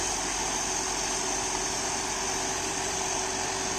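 John Deere 5075E tractor's 2.9-litre common-rail diesel engine running steadily under load, driving a Shaktiman Tusker rotary tiller through the PTO as it chops banana stalks into mulch. It is a constant drone with a steady hum, unchanging throughout.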